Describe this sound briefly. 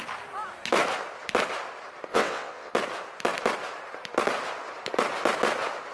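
Aerial fireworks bursting one after another.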